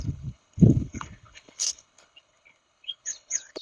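A few short, high, falling bird chirps about three seconds in, faint against the quiet. Low rumbling noise fills the first second.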